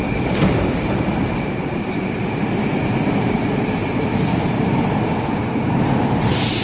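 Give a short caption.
Moscow metro train pulling out of a station.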